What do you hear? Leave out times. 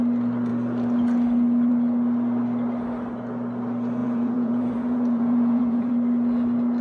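CleanFix MD-180 rotary floor machine running on carpet: its motor gives a steady hum, with the hiss of the pad scrubbing the pile under it.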